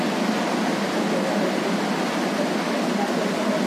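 Steady, even rushing noise of ventilation and air-conditioning on a metro station platform, with no distinct events.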